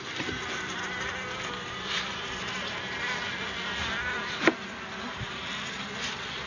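Honeybees buzzing steadily over an opened hive box, with one sharp knock about four and a half seconds in.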